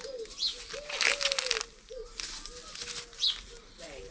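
Knife cutting and feathers and skin rustling as a dead pigeon's breast is cut out over a plastic bin bag, with the loudest rustling between about one and two seconds in. Repeated short gliding calls run alongside, with a few high bird chirps.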